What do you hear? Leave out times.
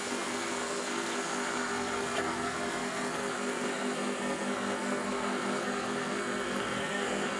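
Stehle saw-spindle moulder switched on.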